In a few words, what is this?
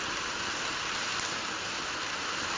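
fireworks fountain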